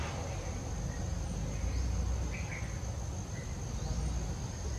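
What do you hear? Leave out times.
Steady high-pitched drone of insects, with scattered short chirps and a low rumble underneath.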